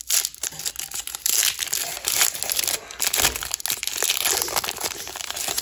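Foil wrapper of a Pokémon booster pack being torn open and crinkled by hand: irregular crackling and rustling with several louder crinkles as the pack is pulled apart.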